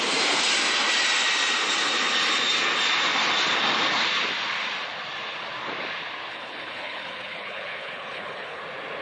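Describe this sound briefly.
Boeing 767 freighter's twin turbofan engines on the takeoff roll, growing louder as the jet approaches.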